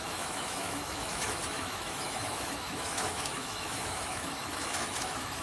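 A paper straw making machine running: a steady, dense mechanical clatter of its moving parts, with many light clicks and a thin steady high tone.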